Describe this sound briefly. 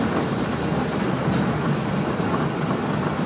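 Running noise of a Kashima Rinkai Railway 6000-series diesel railcar heard from inside the cabin.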